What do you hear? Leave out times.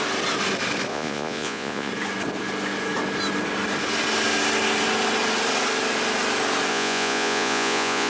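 Fishing boat's engine running steadily under way, with rushing water and wind.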